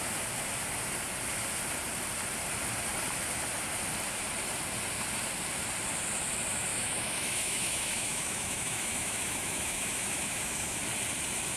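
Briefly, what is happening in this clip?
White water of a rocky mountain stream rushing over and between boulders: a steady, unbroken rush of water.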